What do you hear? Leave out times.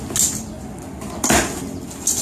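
Cardboard box flaps and plastic packing rustling and scraping as hands rummage inside the box. The sounds come in irregular knocks and scrapes.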